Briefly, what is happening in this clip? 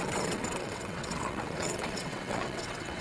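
Sierra Railway No. 2 steam locomotive running along the track, its steam hissing steadily, with scattered clicks and knocks from the wheels on the rails. It grows gradually louder.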